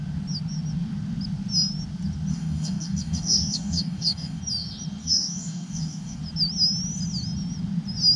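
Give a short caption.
Large niltava nestlings begging with rapid, repeated high chirps, the sound of chicks calling to be fed.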